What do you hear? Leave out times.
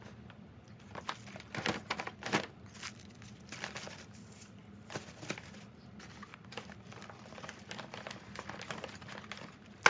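Paper gift bags rustling and crinkling as things are pulled out of them and handled.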